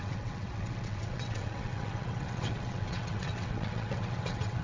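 Miniature ride-on train's engine running steadily as the train moves along the track. It is a low, even hum, with a few scattered sharp clicks over it.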